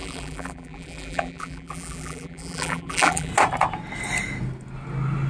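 A plastic toy backhoe loader being handled: rubbing and scraping of hard plastic, then two sharp plastic clicks a third of a second apart about two and a half seconds in as its excavator arm is moved.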